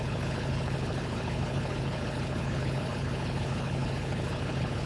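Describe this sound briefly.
Vehicle engine idling: a steady low hum that does not change.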